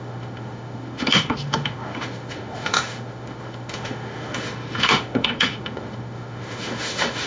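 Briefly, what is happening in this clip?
Sharp metallic clicks and taps, about five at uneven intervals, as the hammer and its pin are worked into an AR-15 lower receiver while the holes are lined up for the pin.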